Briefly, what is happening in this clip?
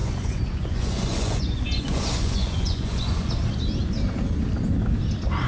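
Outdoor ambience: a steady low rumble with a few short rushes of hiss.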